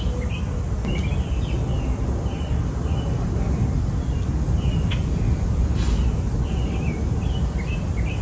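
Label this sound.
birds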